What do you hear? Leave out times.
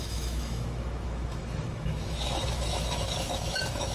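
Wire whisk stirring softened butter in a glass bowl, with light clinks against the glass.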